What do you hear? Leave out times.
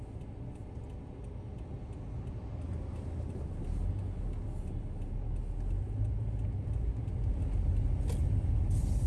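Car driving in town traffic, heard from inside the cabin: a steady low road and engine rumble.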